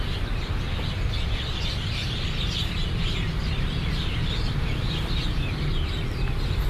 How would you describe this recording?
Walking in the park, Traffic sound, Bird call, Off hours, Binaural recordings, Sony PCM D100+ Soundman OKM II